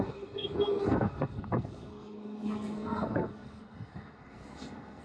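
Wind gusting on the microphone, with a spinning reel being cranked to retrieve a lure: a faint steady whir and a few sharp knocks and rattles.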